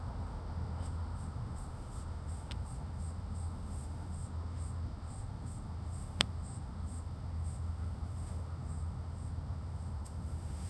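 Insect chirping in high, short, evenly spaced pulses, about three a second, over a low steady rumble. A few sharp clicks break in, two of them close together near the end.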